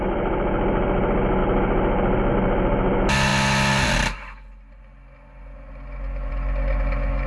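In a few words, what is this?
deck gun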